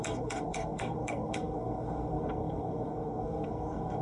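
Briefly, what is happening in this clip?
Cat nail clippers clicking.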